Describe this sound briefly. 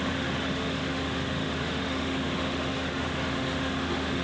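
A ZLCONN 22-ton horizontal directional drilling rig running under load: its diesel power unit and hydraulics make a steady drone. A pair of steady tones in it shift a little in pitch several times as the drilling load changes.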